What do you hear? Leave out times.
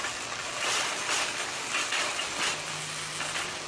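Wire shopping cart pushed over a concrete sidewalk, its wheels and metal basket rattling.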